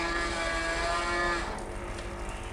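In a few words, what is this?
robot arm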